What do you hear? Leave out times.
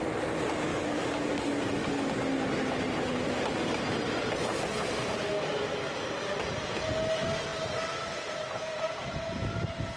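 Izuhakone Railway 1300 series electric train (ex-Seibu New 101 series) arriving and braking to a stop: motor and gear whine falling in pitch as it slows, wheels knocking over rail joints.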